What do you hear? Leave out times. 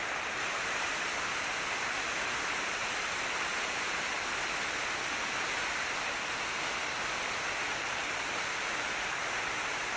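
A steady, even rushing noise that holds at the same level throughout, without any break, rhythm or change.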